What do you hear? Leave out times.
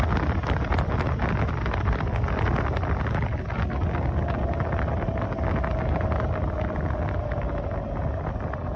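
Wind rush and road noise on a handlebar-mounted microphone from a Zero FX electric motorcycle riding at about 40 mph.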